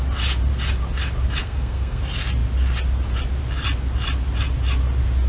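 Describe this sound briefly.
3D-printed injector razor with a Proline B injector blade cutting stubble through lather.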